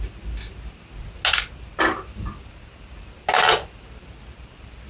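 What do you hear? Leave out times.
Small scraps of the cast copper-zinc-aluminium-tin alloy dropped one at a time into a plastic bowl on a kitchen scale.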